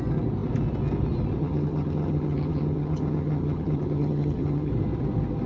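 Steady low rumble of an Airbus A321 in flight on its landing approach, the engines and rushing air heard from inside the passenger cabin.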